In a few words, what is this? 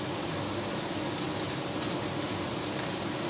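room noise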